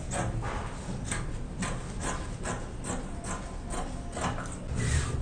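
Scissors cutting through fabric, a steady series of snips about two a second.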